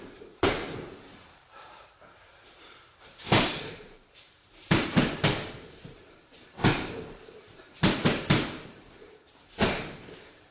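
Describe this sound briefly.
Boxing gloves punching a wall-mounted heavy bag: loud, sharp thuds at irregular intervals, some single punches and some quick combinations of two to four in a row.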